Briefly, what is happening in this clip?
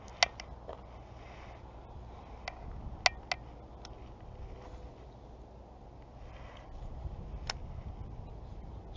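Low steady rumble of wind on the microphone.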